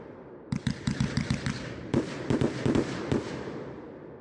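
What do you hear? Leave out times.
A 309-shot consumer firework cake firing volley after volley of aerial shots. Each volley is a rapid string of several sharp bangs.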